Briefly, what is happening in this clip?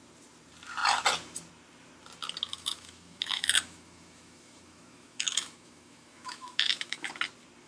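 Athletic tape being pulled off the roll, torn and pressed onto a pre-wrapped foot: a string of short ripping and crackling sounds, some single and some in quick runs, with quiet between.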